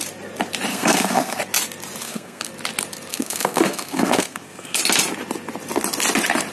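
A taped cardboard shipping box being opened by hand: packing tape and plastic wrap crinkling and cardboard rustling in irregular bursts, with a few sharp clicks.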